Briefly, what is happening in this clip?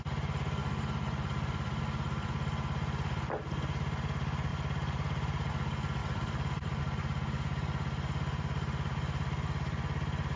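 The sawmill's small gasoline engine running steadily.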